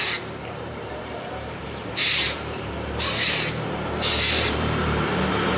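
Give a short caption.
Indian grey hornbill giving short, harsh calls, about seven of them at uneven intervals, over a steady low rumble.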